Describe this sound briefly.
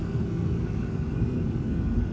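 Cabin noise inside a Boeing 737-900ER taxiing: its CFM56-7B jet engines at low power give a steady low rumble, with a thin steady whine above it.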